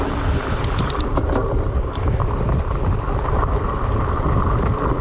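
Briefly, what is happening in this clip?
Wind rushing over the microphone as a mountain bike rolls along a dirt trail.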